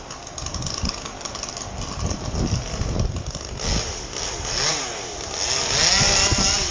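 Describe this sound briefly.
An engine running, its pitch rising and falling in glides over a low rumble.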